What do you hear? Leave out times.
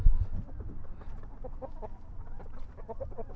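Laying hens clucking.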